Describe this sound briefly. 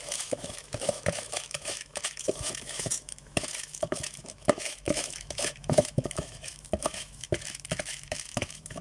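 Washed rice poured from a plastic bag into a cooking pot: the plastic crinkles and rustles over many irregular crackles and ticks as the grains fall.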